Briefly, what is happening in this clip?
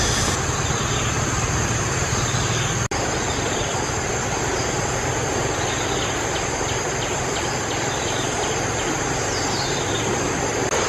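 Steady high-pitched drone of a wild insect chorus over an even background hiss.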